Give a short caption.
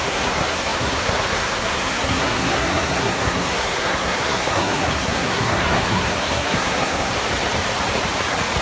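Excavator with a hydraulic scrap shear running: a steady rushing noise with a faint low hum in stretches.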